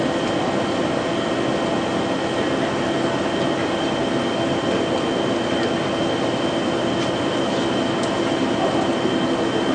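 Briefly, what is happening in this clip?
Steady hum of running kitchen machinery: a constant low drone with a faint high whine above it, unchanging in level.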